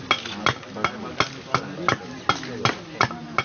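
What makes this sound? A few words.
wood chopping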